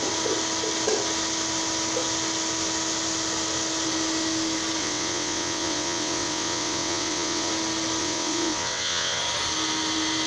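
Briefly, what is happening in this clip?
Electric blender running steadily, grinding dry cornbread stuffing into crumbs; its hum breaks off briefly a few times.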